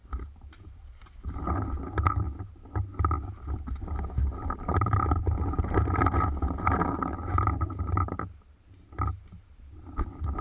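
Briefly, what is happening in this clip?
Rumbling wind and handling noise on a body-worn action camera's microphone as the wearer moves, with scattered clicks and knocks.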